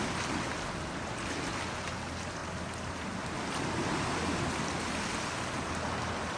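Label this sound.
sea waves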